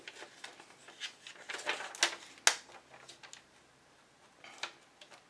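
Rummaging through stored sticker packs: soft rustling and handling with a few sharp clicks and knocks, the loudest a little before the middle.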